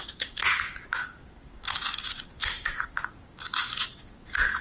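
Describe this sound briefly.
Hook knife (spoon knife) cutting into the bowl of a wooden spoon: short, crisp slicing strokes as shavings are scooped out, in irregular runs with brief pauses.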